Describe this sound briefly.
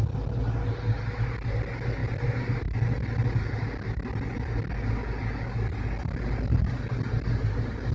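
A bus engine and road noise heard from inside the cab while driving, a loud steady low drone.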